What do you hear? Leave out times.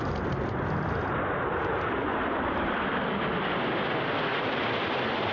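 Jet noise of nine BAE Hawk T1 jet trainers and a CF-18 Hornet fighter passing overhead together in formation.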